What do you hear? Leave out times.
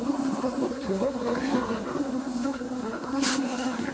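Boat's engine running steadily, a low even hum.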